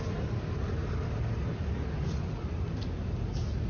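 A steady low rumble, with a few faint ticks between about two and three and a half seconds in.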